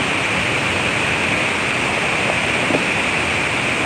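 Steady background hiss with no clear event in it, the noise floor of the live stream's audio.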